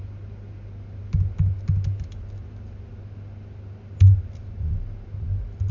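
Computer keyboard keystrokes as a passphrase is typed for an SSH key: a few light key taps, then one much louder key press about four seconds in, over a low steady hum.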